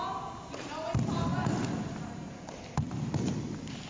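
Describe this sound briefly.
Softballs or baseballs bouncing on a hardwood gym floor and smacking into leather fielding gloves during a short-hop fielding drill.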